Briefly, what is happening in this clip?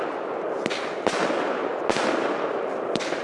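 Baby Fighter 49-shot compact firework cake firing.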